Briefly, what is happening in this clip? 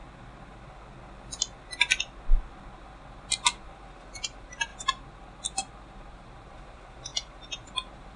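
Computer keyboard keys being typed: faint, irregular clicks, some single and some in short runs.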